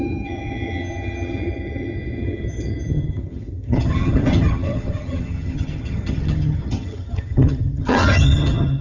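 Lift arrival chime, a two-note ding-dong that rings out for about three seconds. Then the car's sliding doors open with a low motor rumble. A sharp thump and a rattle come near the end as the swing landing door with wired glass is pushed open.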